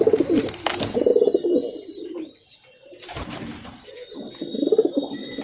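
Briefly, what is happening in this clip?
Domestic pigeons cooing, call after call in several runs.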